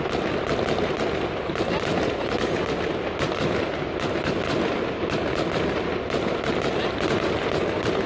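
Fireworks going off in quick succession: dense cracks and pops, several a second, over a steady hiss.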